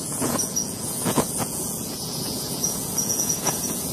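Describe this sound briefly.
Small wood fire in a homemade top-lit gasifier stove hissing steadily, with scattered crackles and pops. The fire is struggling and not taking off.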